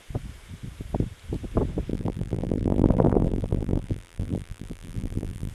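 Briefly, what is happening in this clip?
Wind buffeting the microphone in irregular low gusts and thumps.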